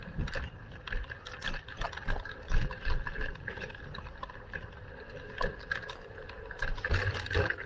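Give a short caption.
Bicycle being ridden: parts rattling and clicking irregularly over bumps, under a steady faint hum.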